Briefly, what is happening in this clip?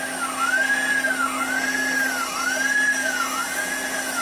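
6040 CNC router at work.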